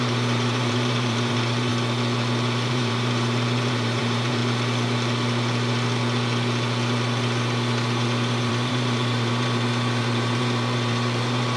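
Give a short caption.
Metal lathe running steadily with a small part spinning in its chuck. It makes a constant low hum over an even hiss.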